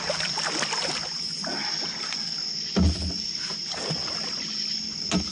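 Knocks and handling sounds on a metal boat as an angler works at the gunwale, with one heavy thump a little past halfway and a sharp click near the end. A steady high insect trill runs underneath.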